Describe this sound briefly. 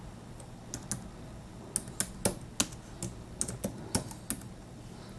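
Keys of a Jelly Comb foldable Bluetooth keyboard clicking as someone types, in short irregular runs of keystrokes.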